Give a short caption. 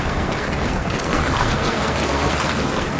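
Water washing and churning from a Great Lakes freighter passing close by.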